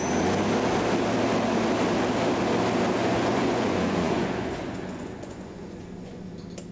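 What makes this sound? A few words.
exhaust fan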